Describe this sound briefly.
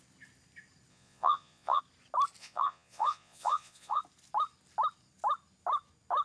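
White-breasted waterhen (ruak-ruak) calling.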